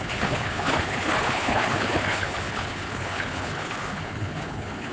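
Seawater rushing and splashing along a sailing catamaran's hulls as it moves through open-ocean swell, with some wind, over a steady low hum.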